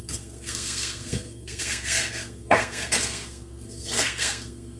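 Kitchen knife cutting through beef ribs on a wooden cutting board: faint scraping strokes, with two light knocks of the blade against the board.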